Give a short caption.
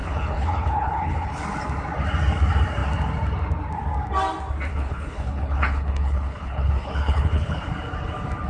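Mining haul truck's large diesel engine running with a deep, steady rumble as the truck drives slowly past.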